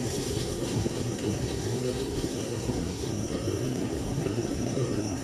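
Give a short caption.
Steady low cabin noise of an airliner, heard inside its lavatory, with three sharp clicks.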